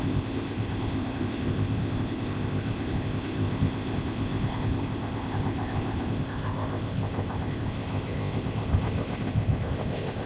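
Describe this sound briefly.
Freight train of steel hopper wagons rolling past: a steady rolling rumble of wheels on rail, with a constant humming tone running through it.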